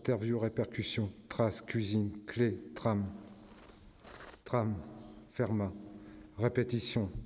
La Friche - Forge - Echo - Parcours
De Marine Mane, dit par BMZGD
Rheims, France, 27 May 2012